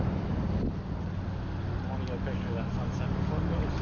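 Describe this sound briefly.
A small boat's motor running steadily, with wind buffeting the microphone and water rushing along the hull.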